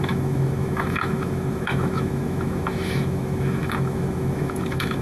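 A few small, sharp clicks and ticks of wires and small parts being handled against a plastic model hull, the loudest about two seconds in, over a steady low hum.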